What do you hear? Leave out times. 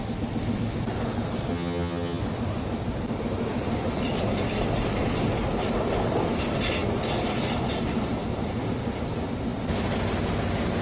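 WDM-3 diesel locomotive running under power, heard from its outside walkway: a steady engine drone over the clatter of the train on the rails.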